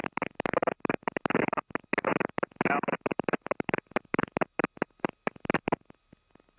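Choppy, crackling noise over the helicopter's headset audio, cutting in and out many times a second, then dropping out about six seconds in to leave a faint electrical hum.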